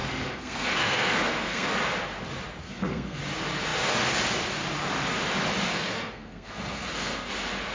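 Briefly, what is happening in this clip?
Pleated fabric of black yarn set with small metal plates, dragged and fanned across a smooth surface.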